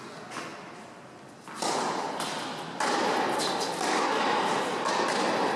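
Tennis rally on an indoor court: sharp ball strikes and bounces, starting about two seconds in and coming about once a second, each one ringing on in the large hall.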